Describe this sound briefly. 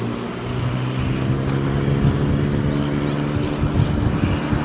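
A motor vehicle's engine running steadily at low revs.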